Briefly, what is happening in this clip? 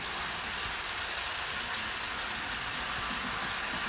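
Model electric train, a locomotive with double-deck coaches, running along the layout's track: a steady rolling hiss with a faint whine, growing slightly louder as it passes.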